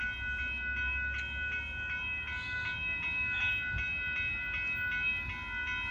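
Railroad grade crossing warning bell ringing steadily, about three strikes a second, over a low rumble.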